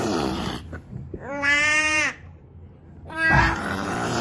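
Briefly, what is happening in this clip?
A baby laughing and squealing in about five short, breathy bursts with short pauses between them.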